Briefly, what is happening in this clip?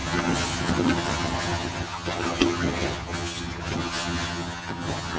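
Water rushing and splashing along the hull of a moving boat, with wind buffeting the microphone and a low steady hum underneath.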